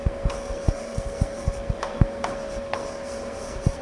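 A marker pen writing on a board: a quick, irregular run of short strokes and taps as a word is written out, over a faint steady hum.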